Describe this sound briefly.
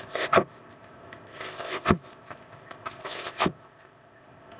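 Knife sawing through food on a wooden cutting board.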